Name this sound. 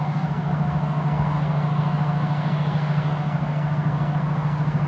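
engine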